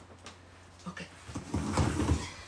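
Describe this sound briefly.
Rigid plastic soap curing trays knocking together as they are stacked.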